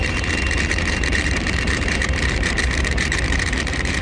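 Scroll saw cutting through a stack of micarta knife-handle scales, its reciprocating blade running with a steady, fast, even chatter.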